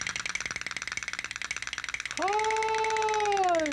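Clapping from a studio audience, a dense rapid patter. About halfway through, a voice calls out one long drawn-out note that is held and then falls in pitch.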